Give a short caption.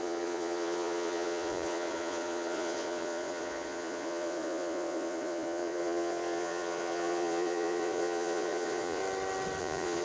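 Motor whine of a 16mm-scale garden railway rotary snow plough.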